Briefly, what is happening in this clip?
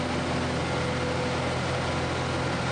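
Bobcat compact track loader's diesel engine running steadily under a hydraulic whine that dips and returns as the loader lifts and carries hay bales on its forks.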